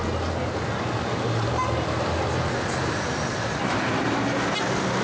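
Street traffic: a steady low vehicle engine hum over background street noise, getting louder from about three and a half seconds in as a vehicle passes close by.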